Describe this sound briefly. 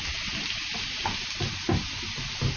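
Diced potatoes and red pepper sizzling in oil in a non-stick frying pan, while a wooden spoon stirring them knocks and scrapes against the pan in scattered clicks.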